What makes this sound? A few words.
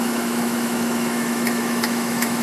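hum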